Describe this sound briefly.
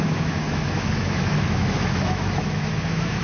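Car engine heard from inside the cabin while driving on a wet road, its pitch rising and falling as the car speeds up and slows, over a steady hiss of tyres on the wet road.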